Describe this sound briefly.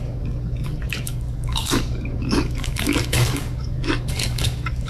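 Crunching and chewing of spicy lime-flavoured chips close to the microphone, a scatter of short crisp crunches, over a steady low hum.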